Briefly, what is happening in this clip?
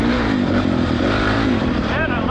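Honda CRF450 single-cylinder four-stroke dirt bike engine riding a trail, its revs rising and falling with the throttle, with wind rushing over the microphone.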